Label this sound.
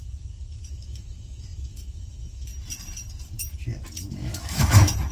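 metal clinking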